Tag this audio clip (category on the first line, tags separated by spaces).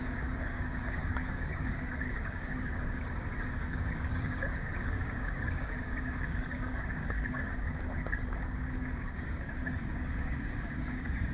Soundscapes > Nature
soundscape modified-soundscape Dendrophone sound-installation phenological-recording raspberry-pi nature field-recording alice-holt-forest data-to-sound weather-data artistic-intervention natural-soundscape